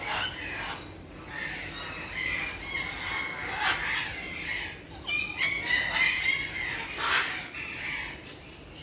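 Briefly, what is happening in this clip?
Many parrots calling, short loud calls one after another, some overlapping.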